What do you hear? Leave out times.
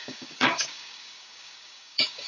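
Clinks and knocks of small robot-kit parts and tools being picked up and set down on a wooden tabletop.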